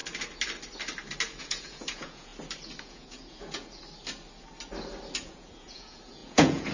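Hands working at the sheet-metal top of a washing machine: a run of small clicks and taps, then one loud, heavy thump about six and a half seconds in.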